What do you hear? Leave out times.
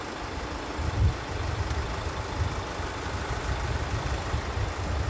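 Wind buffeting the microphone.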